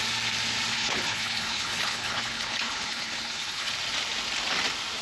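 Shaved beef and squirted water sizzling on a Blackstone flat-top griddle, the water steaming under a steel melting dome to melt the cheese: a steady hiss with a few sharp crackles.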